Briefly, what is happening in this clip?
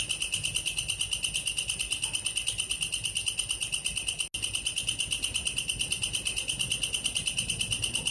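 Katydid (walang kerik, a bush cricket) singing a continuous, high-pitched, rapidly pulsing trill, broken by three very short pauses.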